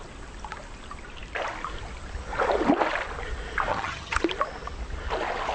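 Legs wading through a knee-deep river, splashing with each stride: four surges of water noise about a second apart, over the steady rush of the flowing water.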